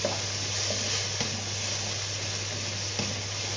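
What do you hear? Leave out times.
Garlic, ginger and onion sautéing in oil in a pan: a steady sizzle, with a spatula stirring through them and scraping the pan now and then.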